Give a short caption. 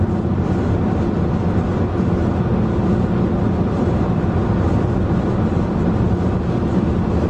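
Steady tyre and road noise with engine drone inside the cabin of a 2011 VW Tiguan cruising at highway speed.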